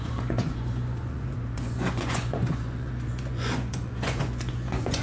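Hands handling sealed trading-card boxes: scattered light taps, clicks and scrapes of cardboard and plastic wrap, over a steady low electrical hum.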